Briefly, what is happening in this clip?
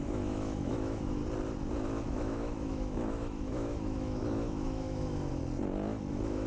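Yamaha YZ250F four-stroke single-cylinder dirt bike engine heard from the rider's seat, revving up and down over and over as the rider shifts gears and holds the front wheel up in a wheelie. Steady wind noise on the microphone runs underneath.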